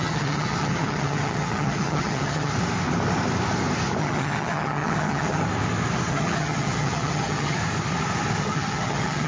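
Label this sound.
car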